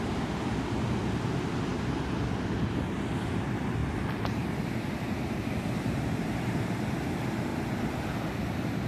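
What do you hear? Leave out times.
Ocean surf breaking and washing up on a sandy beach, a steady rush, with wind blowing across the microphone.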